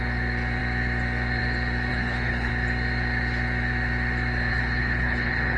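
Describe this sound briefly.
Steady outdoor ambience: a constant low hum with insects trilling continuously, unchanging throughout.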